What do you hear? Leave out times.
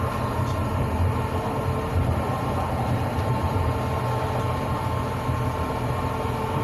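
Tram running along its tracks: a steady low rumble.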